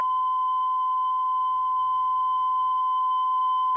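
Steady line-up test tone: a single pure, unbroken beep played with broadcast colour bars, the reference signal for setting audio levels on video tape.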